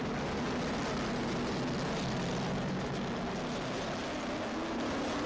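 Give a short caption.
A pack of NASCAR stock cars with V8 engines racing past at speed: many engines run at once, loud and unbroken, their pitches overlapping and sliding up and down as the cars go by.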